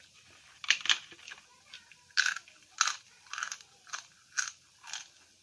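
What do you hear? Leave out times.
Close-up eating: a series of short, sharp crunches as crisp papadam is bitten and chewed, with quieter chewing of rice and curry between them.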